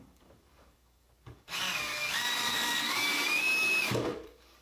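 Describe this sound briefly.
Power drill driving screws to fix a metal drawer slide to a cabinet side.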